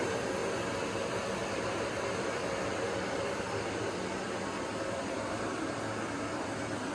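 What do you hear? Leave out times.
Steady hum and hiss of running workshop machinery and fans.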